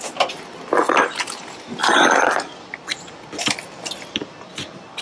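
Handling noise from a white water hose being pulled along and its end fitting threaded onto an RV's city water inlet: short scraping, crunching rustles, the two biggest about one and two seconds in, with a few light clicks.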